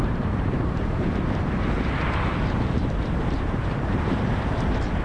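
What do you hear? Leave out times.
Steady road noise of a car driving along a city street.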